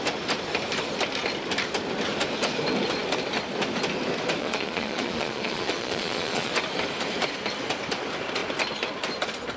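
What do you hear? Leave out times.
Narrow-gauge freight cars rolling past close by: a steady rumble and rattle, thick with quick wheel clicks.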